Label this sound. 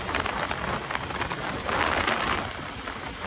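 motorcycle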